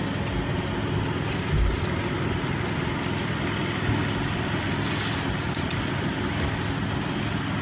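Ragdoll cat purring, a steady low rumble, with a soft thump about one and a half seconds in.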